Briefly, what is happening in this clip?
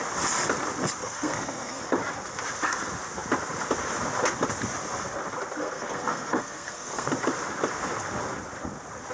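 Sailboat under way at sea.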